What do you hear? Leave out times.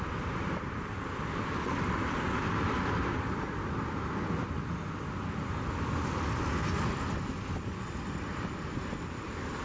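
Jet noise from an Airbus A330-900neo's Rolls-Royce Trent 7000 turbofans at climb power, a steady rumble that slowly fades as the airliner climbs away.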